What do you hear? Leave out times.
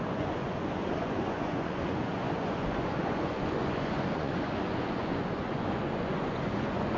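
Steady rush of white water pouring over a river rapid, close to the microphone, with a few faint ticks.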